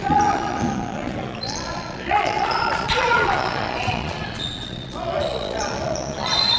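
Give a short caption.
Basketball bouncing on a hardwood gym floor during play, mixed with shouts from players and spectators, echoing around a large gymnasium.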